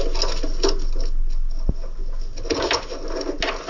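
Irregular light scraping and rubbing, a few strokes a second, with one sharp click about two seconds in.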